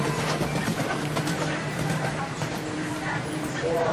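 Hoofbeats of a cantering horse on sand arena footing, heard as a few scattered sharp thuds, over a background of indistinct voices.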